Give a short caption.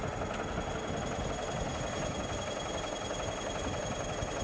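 Crawler bulldozer's diesel engine running under load with a dense, rapid clatter as the blade pushes earth and broken brick. A thin, steady high whine runs over it.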